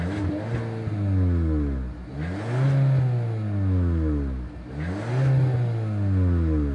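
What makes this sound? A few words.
car exhaust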